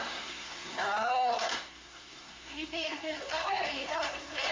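Plates and dishes clattering in an open dishwasher rack as they are handled, with a voice calling out in between. The sound cuts off abruptly near the end.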